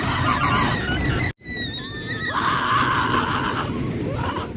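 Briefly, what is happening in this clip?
Roller coaster riders screaming: long held, wavering screams over the steady rumble and wind noise of the moving ride.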